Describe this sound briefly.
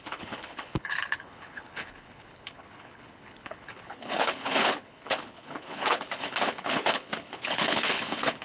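Short split firewood blocks knocking and clattering against each other as they are handled and set down, a string of separate sharp wooden knocks, with a busier stretch of rustling and scraping before them.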